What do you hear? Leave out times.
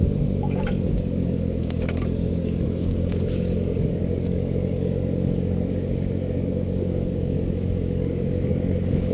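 An engine running steadily as a low hum.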